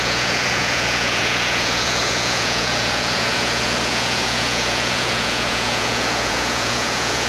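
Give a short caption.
Steam discharging from a thermal power station boiler: a loud, steady rushing noise with a low hum underneath.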